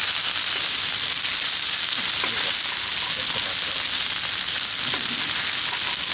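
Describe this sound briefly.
Pork neck meat sizzling steadily on a hot flat griddle, with a few light clicks as a cleaver and tongs cut and move the pieces on the plate.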